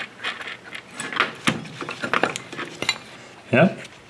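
Scattered light metallic clicks and clinks as the thin cast rear end cover of a small 9-watt fan motor is worked loose by hand and lifted off.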